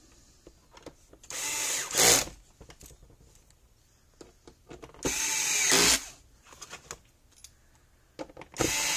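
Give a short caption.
Clicks and knocks of handling a plastic fence-energizer case on a workbench.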